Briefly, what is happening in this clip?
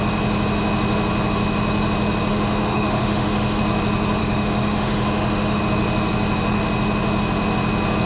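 Steady machine hum of a small electric motor or fan running.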